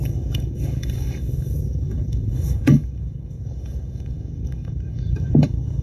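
Two sharp knocks about two and a half seconds apart, the first louder, over a steady low rumble.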